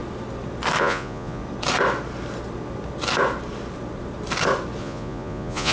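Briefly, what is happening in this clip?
Santoku knife cutting through a peeled onion onto a wooden cutting board.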